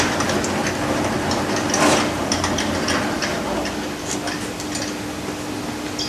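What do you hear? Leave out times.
Workshop room tone.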